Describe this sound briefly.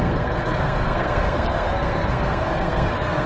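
Business jet taxiing with its jet engines at idle, heard from inside the cockpit: a steady low rumble with a constant hum over it.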